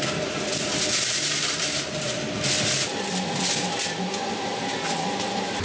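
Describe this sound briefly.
Paper takeout bags and wrapping paper rustling and crinkling as food orders are packed by hand, in bursts over a steady background hum.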